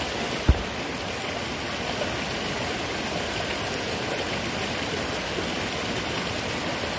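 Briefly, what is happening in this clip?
Stream water rushing steadily over rocks.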